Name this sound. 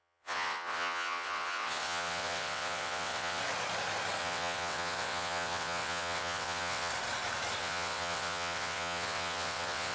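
motorcycle engine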